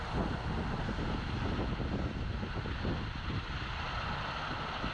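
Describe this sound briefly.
Wind buffeting the microphone: a gusty low rumble that swells and eases, over a steady outdoor hiss.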